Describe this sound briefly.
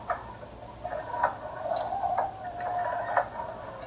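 Indistinct voices and clicks played back through a tablet's small speaker. The sound is thin.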